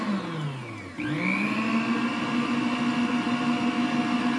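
Frigidaire stand mixer's motor whining as its beater mixes flour into cake batter. The pitch drops over the first second, climbs back up, then holds steady as the speed is turned down and up again.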